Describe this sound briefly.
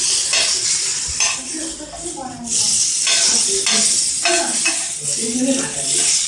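Yakitori skewers sizzling as they pan-fry in a frying pan.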